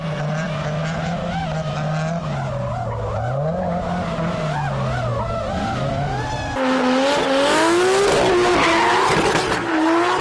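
Drift car engine revving up and down as it slides, with tyres skidding. About six and a half seconds in, the sound cuts to a louder, closer drift: the engine climbs in pitch and the tyres screech.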